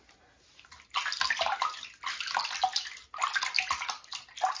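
Shallow water in a bathroom sink splashing in about four short bursts as a wet kitten is washed by hand, starting about a second in.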